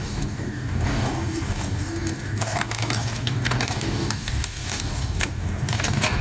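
Doves cooing faintly in short low notes over a steady low hum, followed from about two seconds in by a run of sharp clicks and crackles.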